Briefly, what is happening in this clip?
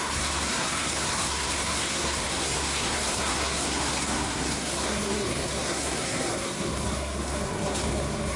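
Compact track loader's diesel engine running under load while its forestry mulcher head's spinning drum shreds brush and saplings, a steady mechanical din.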